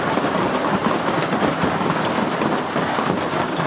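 Heavy hail and rain pelting the lawn, paving and garden, a dense, steady patter of countless small hits.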